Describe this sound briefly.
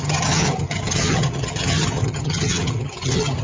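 Monster truck engine.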